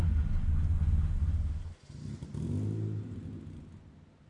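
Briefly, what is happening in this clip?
Honda Brio's swapped-in 1.5-litre i-VTEC four-cylinder from a 2021 Honda City: several switch clicks.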